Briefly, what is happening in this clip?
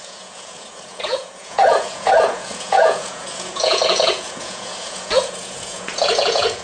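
Felt-tip marker squeaking across paper in a series of short strokes, some in quick runs of two or three.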